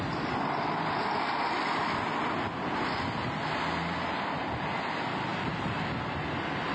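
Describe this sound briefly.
Double-decker bus diesel engine running as the bus drives off, with traffic noise and wind on the microphone.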